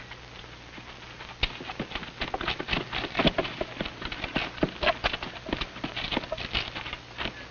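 Irregular clatter of many booted footsteps from a group of men moving and shuffling into line, starting about one and a half seconds in, over a faint steady low hum.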